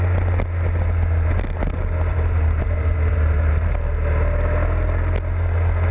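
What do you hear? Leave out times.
Motorcycle engine running at riding speed with heavy wind rumble over the microphone, and other bikes in a group ride running close by.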